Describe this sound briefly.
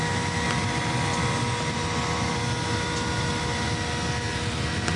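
Jet airliner cabin noise heard from a window seat beside the engine: a steady deep rumble of engine and airflow with a constant whine of several steady tones over it.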